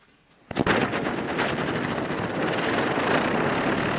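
Diwali ground fireworks catching from the burning matchstick chain: a sudden start about half a second in, then a loud, steady hiss of spraying sparks with crackling.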